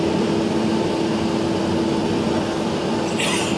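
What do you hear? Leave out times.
Steady cabin hum inside an Airbus A380 moving on the ground, made of engine and air-conditioning noise, with a steady low drone and a fainter higher whine.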